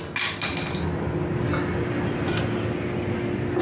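Garage door opener's power plug being pushed into its ceiling outlet: a sharp click at the start and a lighter one about half a second in, then a few faint taps over a steady low hum.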